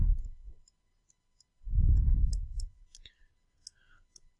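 Computer mouse clicking: a scatter of light, sharp clicks over a few seconds while words are handwritten letter by letter with an on-screen pen tool. Two louder low, muffled sounds come in the first half.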